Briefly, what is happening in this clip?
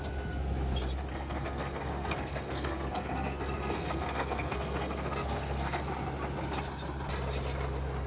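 Komatsu D31P bulldozer's diesel engine running steadily, with repeated metallic clanks and brief squeaks from its steel tracks and blade.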